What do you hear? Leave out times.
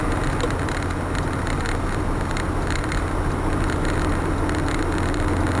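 Car engine and road noise heard from inside a moving car.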